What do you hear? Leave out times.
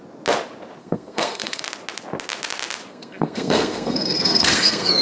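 Aerial fireworks going off in a dense, continuous barrage of sharp bangs and crackling bursts from rockets and shells.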